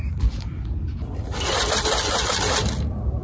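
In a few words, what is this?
feed tin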